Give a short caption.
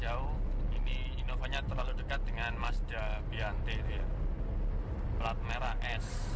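Steady low drone of road, tyre and engine noise inside the cabin of a 2014 Suzuki Karimun Wagon R with a 1.0-litre three-cylinder engine, cruising at highway speed on a toll road. Bursts of talk are heard over it.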